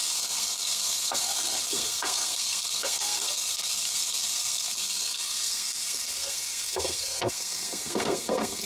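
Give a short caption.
Chopped onion sizzling steadily as it hits hot avocado oil in a nonstick frying pan.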